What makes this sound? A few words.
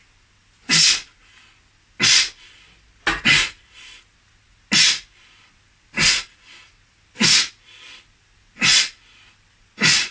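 breathing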